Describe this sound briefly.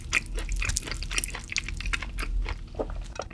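Close-miked chewing and crunching of sauced Korean fried chicken (yangnyeom chicken), with dense wet crackles.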